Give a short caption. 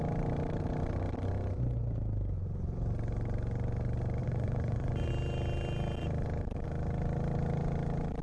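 Royal Enfield Classic 350's 349 cc single-cylinder engine running under load on the move.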